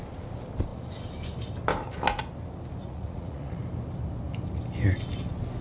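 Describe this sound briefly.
Bangles on a woman's wrists clinking and jingling as she moves her hands, in a few short spells with soft knocks between, over a low steady hum.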